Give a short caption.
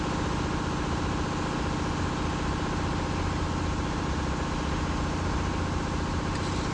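Steady mechanical drone with several held tones, unchanging throughout, with a few faint clicks.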